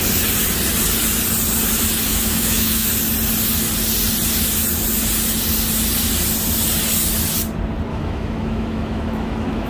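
Paint spray gun hissing steadily as it sprays paint onto a car body. The bright hiss stops suddenly about seven and a half seconds in, leaving a lower rushing noise and a steady hum from the spray booth's ventilation.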